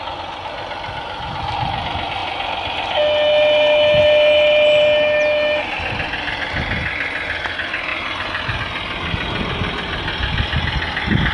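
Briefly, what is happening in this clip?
Simulated diesel engine sound played from the on-board sound card speaker of a radio-controlled G-scale Goose railcar as it runs along the track.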